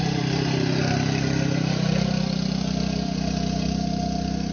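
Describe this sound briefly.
Small single-cylinder engine of an 80cc go-kart running at a steady speed.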